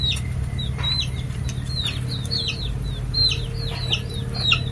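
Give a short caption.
Chickens peeping and clucking: a dense stream of short, high peeps falling in pitch.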